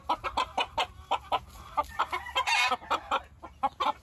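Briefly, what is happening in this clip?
Chickens clucking in quick runs of short notes.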